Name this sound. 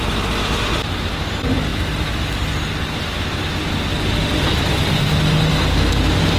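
truck engine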